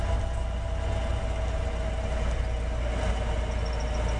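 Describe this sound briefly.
Cabin noise of a small single-engine plane landing.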